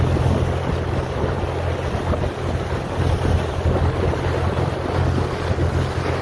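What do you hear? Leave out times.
Small motorboat under way at speed: a steady low engine hum under heavy wind buffeting on the microphone and the rush of water from the hull and wake.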